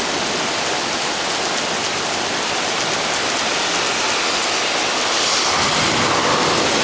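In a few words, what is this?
rain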